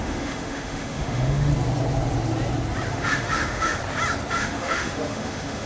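A low steady hum for about a second and a half, then a bird calling about six times in quick succession, roughly three calls a second.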